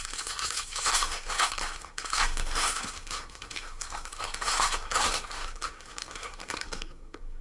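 Foil trading-card pack wrapper being torn open and crumpled by hand, with irregular crinkling and tearing that dies down near the end.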